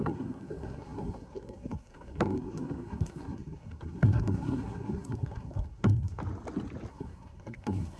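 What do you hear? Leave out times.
Kayak paddling on the sea.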